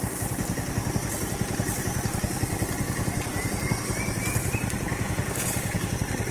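Vehicle engine idling with a steady low throb.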